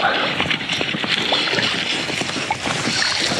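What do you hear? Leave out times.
Choppy water slapping and splashing around a float tube, with wind rushing on the microphone.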